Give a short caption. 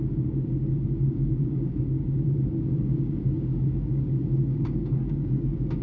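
Steady low rumble of engine and airflow noise inside the cabin of a Boeing 757-300 airliner in descent.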